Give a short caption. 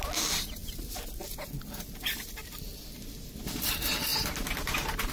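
Farmyard birds calling, hens and pigeons.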